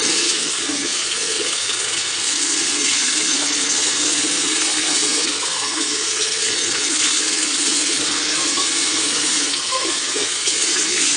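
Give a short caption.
A few clunks and knocks.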